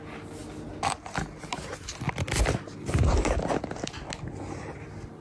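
Handling noise from a camera being picked up and moved about by hand: scattered clicks and rubbing, with a louder dull thump a little over two and a half seconds in, then it goes quiet.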